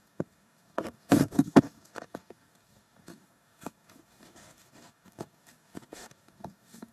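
Handling noise as a phone camera is moved and propped up: scattered taps, knocks and rubs, loudest in a cluster of knocks between a half and one and a half seconds in.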